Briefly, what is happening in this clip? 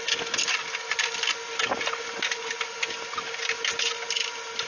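Irregular clicks and knocks of hard plastic toy parts being handled and fitted together, over a steady hum.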